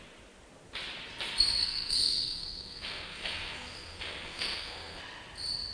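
Hard ball of a rackets rally cracking off rackets and the court walls, a quick series of sharp strikes about two a second starting about half a second in, each ringing briefly in the enclosed court. High squeaks of shoes on the floor come in between.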